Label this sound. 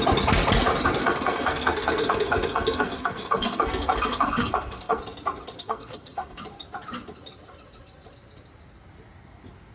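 tractor engine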